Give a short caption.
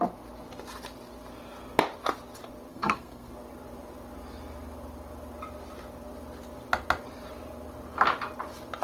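Scattered light clinks and knocks of a spoon and plastic jugs and bowls being handled as pink colorant is added to cold process soap batter.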